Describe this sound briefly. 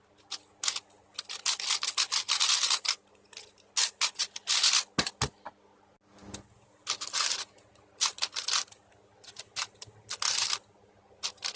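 YuXin Blue 4x4 speed cube being turned fast by hand: plastic layers clicking and clacking in quick bursts, with short pauses between bursts.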